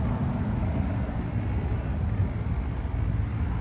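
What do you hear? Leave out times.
Idling vehicle engine: a steady low rumble.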